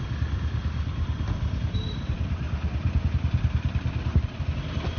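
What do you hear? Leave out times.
Modified cars' loud aftermarket exhausts running, a rapid low rumble that rises and falls as engines are revved now and then.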